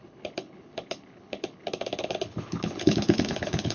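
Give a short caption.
Plastic push button on a Dahua VTO2202F-P video doorbell station being pressed over and over, making rapid clicking.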